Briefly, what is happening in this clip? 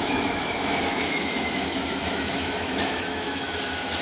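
EMD 645 V16 diesel engines of two passing CSX locomotives, an SD50-2 and a GP40-2, working hard under load with a low rhythmic throb, over rolling train noise. A thin high squeal drifts slowly down in pitch, and there are a couple of sharp clicks in the later half.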